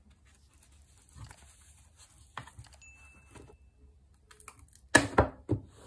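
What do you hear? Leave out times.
A stainless steel link watch bracelet and case being handled.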